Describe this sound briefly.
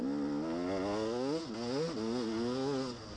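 KTM 250 EXC single-cylinder two-stroke enduro engine revving hard and unevenly under racing throttle.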